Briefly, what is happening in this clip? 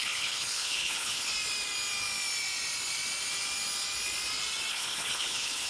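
Handheld electric polisher running at high speed with an abrasive pad on a ceramic tile, sanding out a scratch: a steady motor whine over the rubbing of the pad on the glazed surface.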